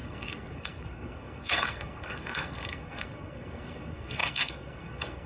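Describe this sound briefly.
Small paper envelope being handled and opened by hand: scattered light paper rustles and crisp clicks.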